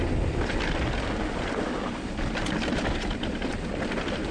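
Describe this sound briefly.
Electric mountain bike rolling down a dirt singletrack: steady tyre noise on the dirt trail with scattered clicks and rattles from the bike.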